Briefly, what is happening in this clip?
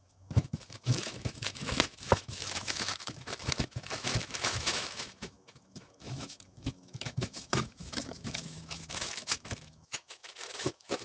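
Cardboard shipping box and packing being handled: flaps pushed open, white foam inserts pulled and scraped out, and plastic wrap crinkling, an uneven run of rustles, tears and knocks with a couple of short pauses.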